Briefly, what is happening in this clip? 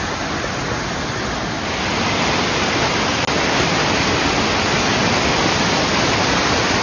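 Waterfall pouring: a steady rush of falling water.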